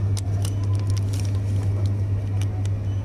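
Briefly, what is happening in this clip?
Plastic and foil chocolate wrappers crinkling and rustling as packs are picked up and handled, in a run of small crackles and clicks over a steady low hum.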